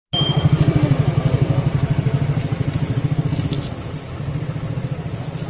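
Motorcycle engine running close by with an even, rapid pulsing beat, loudest over the first few seconds and easing off after about four seconds.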